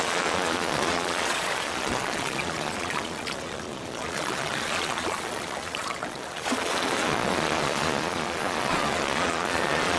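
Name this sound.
ocean waves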